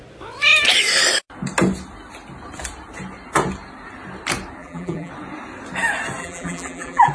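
A short loud rising cry about half a second in, then several sharp taps and slaps, roughly one a second, as hands play-swat with a cat whose paws strike back.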